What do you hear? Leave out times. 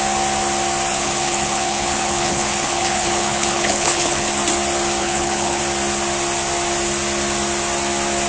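A steady low electrical hum.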